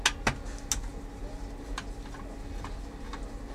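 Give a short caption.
Scattered small clicks and taps of plastic and metal parts being handled inside an opened LCD projector as it is taken apart, over a steady hum.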